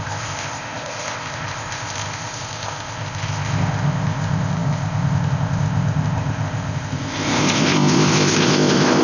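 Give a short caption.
Mecalac wheeled excavator running a hydraulic Herder flail mower head on its boom, cutting grass on a ditch bank.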